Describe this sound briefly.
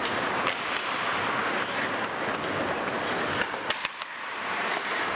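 Ice hockey play on the rink: skate blades scraping and carving the ice.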